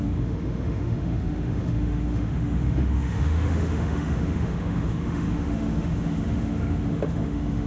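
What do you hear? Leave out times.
JCB 3DX backhoe loader's four-cylinder diesel engine running steadily under hydraulic load while the backhoe digs and lifts soil.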